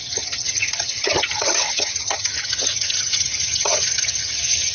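Chopped onion and garlic sizzling in hot oil in a frying pan while a metal spoon stirs them, scraping the pan every second or so. The scrapes thin out near the end.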